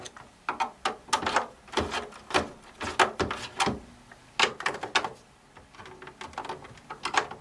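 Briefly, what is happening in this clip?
Plastic rear cover of an HP Pro 3420 all-in-one computer being pried and worked loose: an irregular run of clicks, snaps and knocks as its latches give and the panel is handled.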